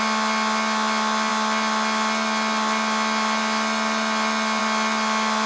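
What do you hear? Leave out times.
Kukje EF475 tractor's diesel engine running steadily, heard as an unchanging drone with one strong hum note and many fainter steady tones above it, with no rise or fall. The drone starts and stops abruptly.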